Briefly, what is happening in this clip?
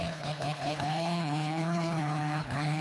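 Husqvarna 281XP two-stroke chainsaw at full throttle, cutting into a red eucalyptus trunk.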